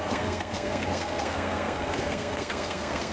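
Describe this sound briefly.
Passenger train carriages rolling past, wheels clicking over the rail joints over a steady mechanical drone.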